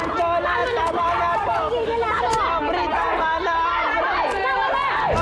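Several people yelling and screaming over one another in a hair-pulling scuffle, a steady din of overlapping voices with no clear words.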